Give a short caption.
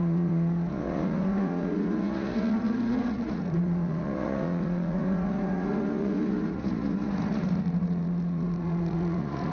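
Renault Clio 172's 2.0-litre four-cylinder engine heard from inside the cabin while driven hard on a circuit.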